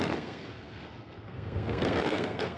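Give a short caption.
Fireworks and firecrackers going off in rapid, overlapping cracks and bangs over a dense crowd din.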